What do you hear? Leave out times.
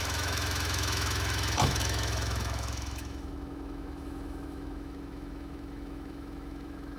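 Steady low hum inside a parked Mitsubishi Delica D5's cabin.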